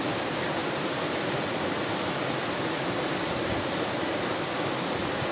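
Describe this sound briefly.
Waterfall crashing down a rock slab into a plunge pool, a steady, unbroken rush of white water.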